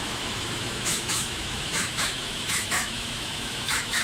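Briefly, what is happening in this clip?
Heat pump wood-drying kiln running, its compressor and fans giving a steady whirring noise over a low hum.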